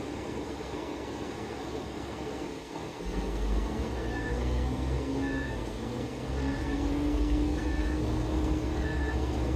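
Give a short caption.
Diesel engine of a GO Transit coach bus idling.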